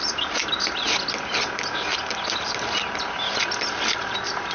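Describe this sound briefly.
Small birds chirping, with a scatter of sharp clicks and taps.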